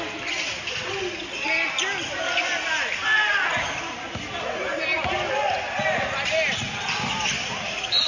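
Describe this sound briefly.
A basketball dribbled on a hardwood gym floor during play, with voices calling out over it in a large gym.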